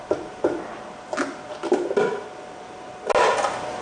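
Screwdriver prying a center cap off a car wheel: a series of light clicks and taps, then one loud snap a little over three seconds in as the cap comes free.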